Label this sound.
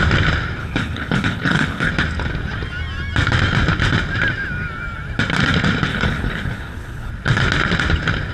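fireworks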